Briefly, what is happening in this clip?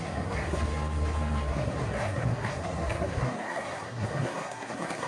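Steady outdoor traffic noise with a vehicle engine running.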